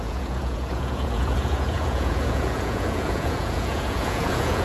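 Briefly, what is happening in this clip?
2020 Land Rover Defender driving through shallow lake water, its engine running under the rush and splash of water around the wheels.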